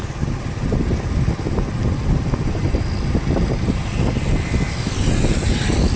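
Wind buffeting the microphone on a moving vehicle, a loud, unsteady low rumble with road and engine noise underneath.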